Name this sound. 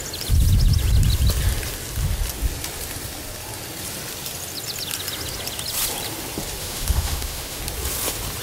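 livestock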